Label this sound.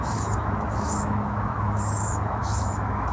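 bird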